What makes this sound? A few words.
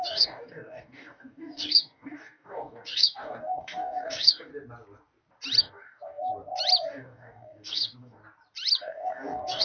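songbird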